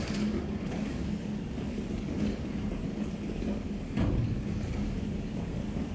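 Grain silo's unloading feeder running: a steady mechanical noise with a low hum, and a louder knock about three and a half seconds in.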